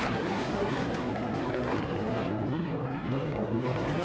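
F-16C fighter jet engine roaring as the jet flies a display manoeuvre overhead, a steady rumble with a rough crackle that grows sharper in the second half.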